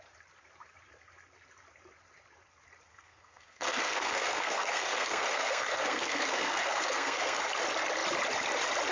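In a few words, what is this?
stream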